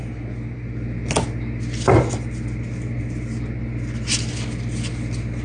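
A steady low hum with a few faint, sharp clicks and taps, the loudest about two seconds in.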